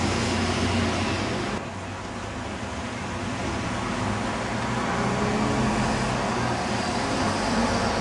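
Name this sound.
bus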